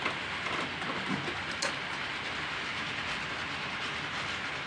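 HO-scale model freight train of tank wagons running on the layout's track: a steady rolling noise with a few light clicks, and one sharp click a little under two seconds in.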